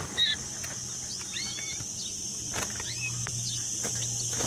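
Caged European goldfinches giving a few faint, short chirps and call notes over a steady high hiss, with one sharp click about three and a half seconds in.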